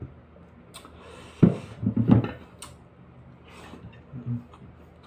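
Plate clinking and knocking in a few sharp, separate hits, the loudest about two seconds in, as rice and fried fish are eaten by hand, with close-up chewing.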